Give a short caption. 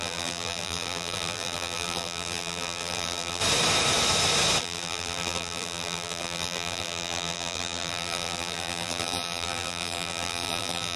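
F-35A Lightning II's Pratt & Whitney F135 turbofan running steadily at low taxi power: a continuous rushing roar with steady high-pitched whining tones.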